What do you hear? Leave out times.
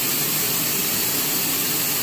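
Steady hiss of a hot air tape sealing machine's hot-air blower running.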